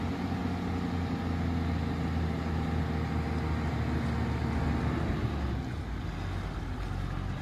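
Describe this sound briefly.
Diesel engines of Tata tipper trucks running steadily, with a steady whine as the tipper bodies are raised hydraulically.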